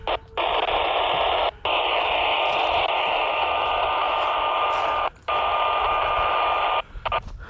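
Handheld two-way radio hissing loud static with no voice in it, in three long stretches with two short breaks, cutting off about a second before the end.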